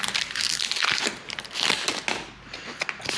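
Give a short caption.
Foil Pokémon booster pack wrapper being crinkled and torn open by hand, in irregular crackling bursts.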